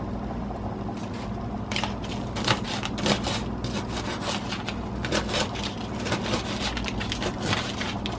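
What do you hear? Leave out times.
Crisp cooked bacon being cut up on a paper plate.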